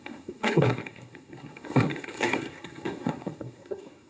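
Hollow plastic parts of a toy ice cream cart knocking and clicking as they are handled and fitted together, with a few sharp knocks, the loudest about a second in and another about two seconds in.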